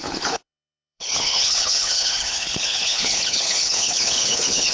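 RC rock crawler's electric motor and gearbox whining under load as it climbs a steep slope, starting about a second in, the high pitch wavering with the throttle. One sharp click a little under three seconds in.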